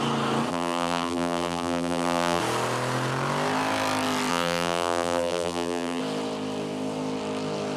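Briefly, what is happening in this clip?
Muscle car engine revving hard for a burnout, its pitch rising and falling in long swells.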